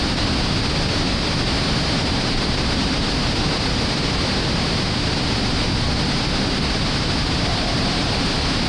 Ascolto il tuo cuore, città. I listen to your heart, city. Several chapters **SCROLL DOWN FOR ALL RECORDINGS** - Stille Nacht Dicembre 2020 in the time of COVID19: soundscape.
"Stille_Nacht_Dicembre_2020 in the time of COVID19": soundscape.
Chapter CXLVI of Ascolto il tuo cuore, città. I listen to your heart, city
Monday, December 14th 2020. Fixed position on an internal terrace at San Salvario district Turin, more then five weeks of new restrictive disposition due to the epidemic of COVID19.
Four recording of about 6’ separated by 7” silence; recorded between at 11:07 p.m. at 23:46 p.m. duration of recording 24’20”